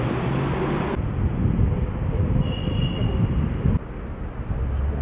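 A steady low rumble of vehicle engine and road noise with a faint hum in it. The background changes abruptly twice, and a brief high beep comes about two and a half seconds in.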